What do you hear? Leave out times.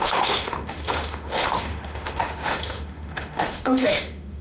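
Keys and a metal chain strap clinking and jingling as a small leather chain bag is handled and packed.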